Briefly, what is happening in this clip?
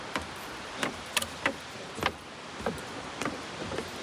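Footsteps on a wooden boardwalk and stairs: irregular knocks and taps of shoes on planks.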